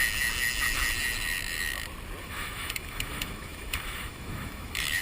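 Fly reel's ratchet buzzing steadily as line runs through it, stopping about two seconds in and starting again near the end, with a few separate clicks in between. Rushing river water and wind on the microphone underneath.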